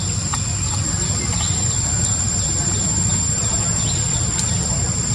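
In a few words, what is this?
insects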